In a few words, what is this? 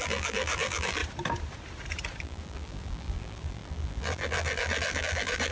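knife scraping wood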